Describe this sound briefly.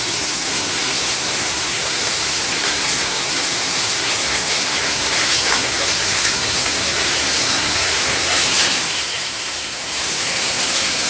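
Steady rain on a gas station's canopy roof, with runoff pouring from the canopy downspouts onto the pavement.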